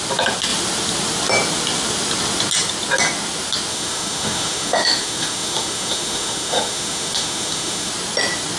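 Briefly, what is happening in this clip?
Light, irregular clinks of a spoon and eggs against ceramic mugs as hard-boiled eggs are lowered into cups of egg dye, about a dozen small taps.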